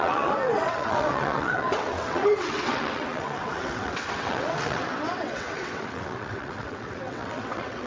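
Spectators chatting in an ice hockey rink, several voices overlapping with no clear words. A few sharp knocks from sticks and puck in play come between about one and a half and two and a half seconds in.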